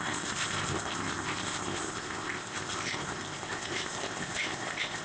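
Grated tomato sauce simmering in a frying pan, a steady bubbling, with a few sharp clicks in the second half as garlic is squeezed through a garlic press into it.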